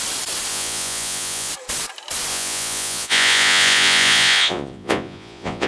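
Power drill drilling out a rivet in a metal pack-frame stay. It runs in two spells with a short pause between them, then a third, louder spell with a thin high whine, and winds down about five seconds in.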